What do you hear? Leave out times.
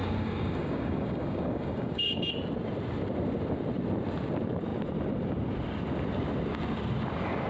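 Steady running noise of a vehicle driving on a wet road: engine hum with tyre and wind noise.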